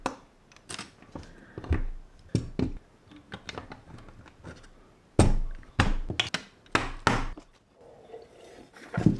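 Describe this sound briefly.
Plastic LEGO bricks clicking and knocking against each other and the tabletop as they are handled with metal tweezers, in irregular clusters of sharp taps with short pauses between.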